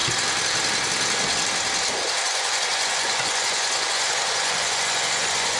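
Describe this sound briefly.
John Deere LA130 riding mower engine cold-started after four or five months parked.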